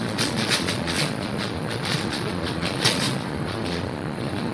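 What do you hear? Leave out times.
Quick, irregular clicking and clacking of a magnetic 5x5 speedcube, a Cubicle WuShuang, as its layers are turned at speed during a timed solve.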